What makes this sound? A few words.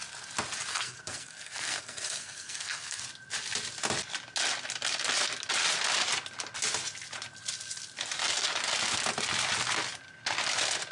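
plastic packaging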